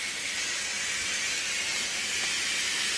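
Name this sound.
steam locomotive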